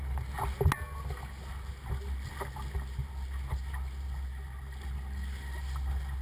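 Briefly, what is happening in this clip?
Sea water rushing and splashing against a sailboat's bow as it motors along, over a steady low rumble.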